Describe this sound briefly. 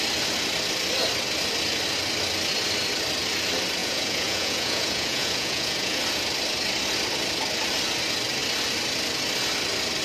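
Duct lift's winch running steadily as it raises a section of sheet-metal ductwork, a continuous mechanical noise with a faint high whine.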